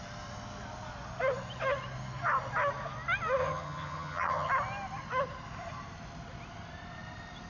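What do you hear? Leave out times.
A dog barking in quick bunches of two or three sharp barks.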